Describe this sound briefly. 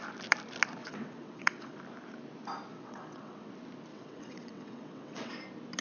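Metal knife and fork clinking and scraping against a porcelain plate as grilled chicken with melted cheese is cut apart, in irregular sharp clinks over a steady low background hum.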